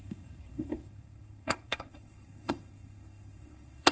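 Boiled palmyra sprouts being split apart by hand: a few sharp snaps, the loudest near the end.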